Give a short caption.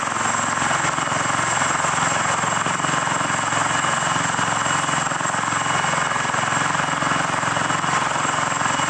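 AgustaWestland AW159 Wildcat helicopter running on the ground with its rotors turning during a rotors-running refuel: a steady high turbine whine over a regular rotor beat.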